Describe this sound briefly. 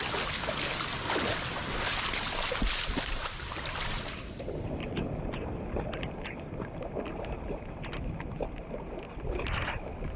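Legs wading through shallow floodwater, with repeated splashing and swishing at every step and wind on the microphone.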